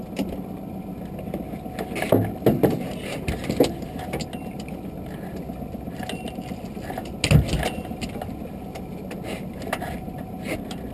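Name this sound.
boat knocks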